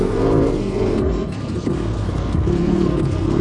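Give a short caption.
Trail motorcycle engines revving up and easing off again and again, the pitch rising and falling.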